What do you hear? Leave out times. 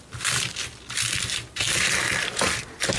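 Crunchy foam-bead slime being pressed and kneaded by hand: a dense run of crisp crackles and pops.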